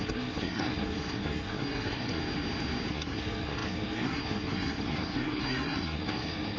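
Jet airliner's engines and airflow heard from inside the passenger cabin during descent on final approach: a steady, even rushing drone with a thin high whine held throughout, and one tiny tick about three seconds in.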